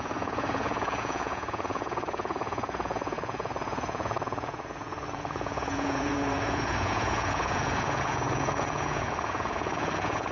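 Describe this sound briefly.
Sikorsky S-64 Skycrane heavy-lift helicopter running at power, its twin turbines whining high and steady over the rotor noise.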